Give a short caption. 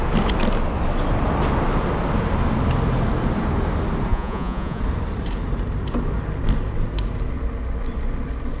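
Street and traffic noise heard while riding a bicycle through narrow city streets: a steady low rumble with occasional sharp clicks.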